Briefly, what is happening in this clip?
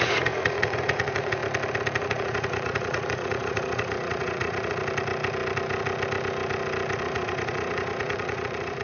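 Dirt bike engine running as it rides a rough forest track, heard from the bike itself.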